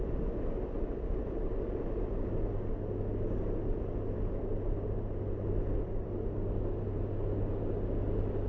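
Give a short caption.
Honda Gold Wing's flat-six engine running steadily at cruising speed, its low hum mixed with constant wind and road noise from riding.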